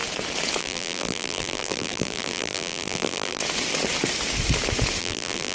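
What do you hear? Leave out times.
Steady rain falling on a surface: an even hiss dotted with many sharp individual drop taps.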